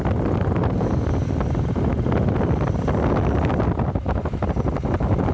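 Steady wind rumble on the microphone of a moving two-wheeler, with the vehicle's running noise underneath.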